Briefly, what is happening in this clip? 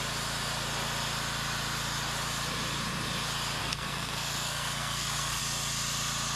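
Briggs & Stratton engine of a Craftsman gas pressure washer running steadily, with the high-pressure spray hissing from the wand onto the metal service bed.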